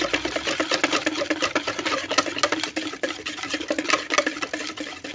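Electric hand mixer running steadily, its motor humming while the twin wire beaters clatter and scrape against the bowl as they beat flour into a runny egg batter.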